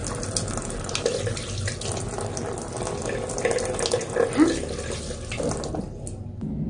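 Tap water running into a sink, splashing as a face is rinsed with the hands. It stops about six seconds in.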